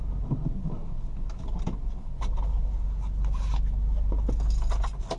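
A Nissan car's engine running as the car is slowly parked, heard inside the cabin, with scattered clicks and knocks from the controls. The engine rumble stops about five seconds in as it is switched off.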